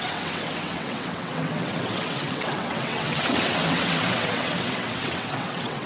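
Swimming-pool water splashing and sloshing as people paddle through it, with a louder burst of splashing about three seconds in.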